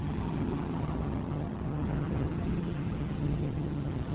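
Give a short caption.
Rough surf breaking steadily on the shore, with strong wind rumbling on the microphone.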